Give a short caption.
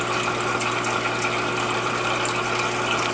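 Aquarium filtration running steadily: water trickling and splashing continuously over a constant low pump hum.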